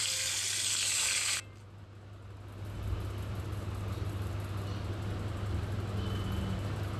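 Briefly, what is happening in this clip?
Whole pointed gourds (potol) sizzling in hot oil in a wok.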